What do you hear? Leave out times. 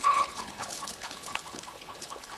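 Chickens clucking several times, with people's voices and scattered small clicks in between.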